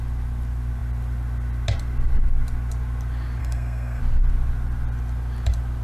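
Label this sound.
computer mouse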